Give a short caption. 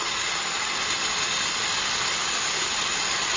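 Epilady epilator's small 12 V DC motor running and spinning its coiled spring as it is drawn over a hairy forearm, working normally. It makes a steady high whir that does not change.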